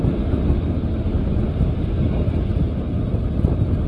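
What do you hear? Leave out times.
Motorcycle riding noise from a Honda NC750X's parallel-twin engine at low speed, blended with steady wind and road rush.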